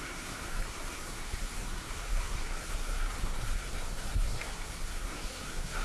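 Shallow seawater lapping and sloshing around a wading angler, heard as a low, uneven rumble with a few small clicks and a soft knock a little after four seconds.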